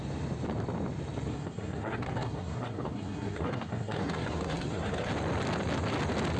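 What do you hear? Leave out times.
Vintage car engine running steadily at road speed, a low even hum under heavy wind rush on the microphone from travelling in an open car.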